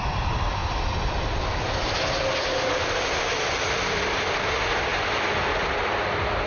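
Airbus A380 airliner passing low on landing approach: a steady rush of jet engine noise, with a faint whine that drifts down in pitch about halfway through.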